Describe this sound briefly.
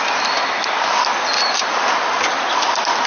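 Outdoor ambience.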